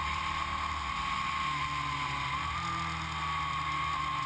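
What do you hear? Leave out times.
Aprilia RSV 1000's 998 cc V-twin with aftermarket Arrow silencers running under way, recorded from an onboard camera.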